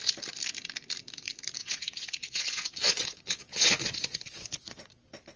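A baseball card pack's wrapper being torn open and crinkled: a run of short crackling rips and rustles, heaviest about three to four seconds in, dying away near the end.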